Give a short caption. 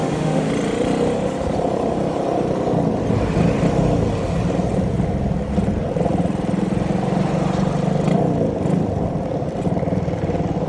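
Motorcycle engine running under way as it is ridden.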